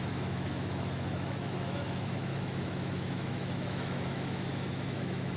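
Street traffic: a steady low hum of vehicle engines with a light hiss of street noise, unchanging throughout.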